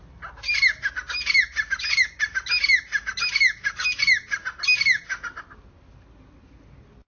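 A white teetar (francolin) calling loudly: a run of about seven repeated shrill phrases, evenly spaced, that stops about five and a half seconds in.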